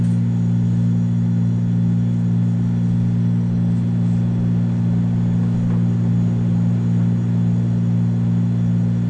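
A steady low background hum made of several constant low tones, with no other sound standing out.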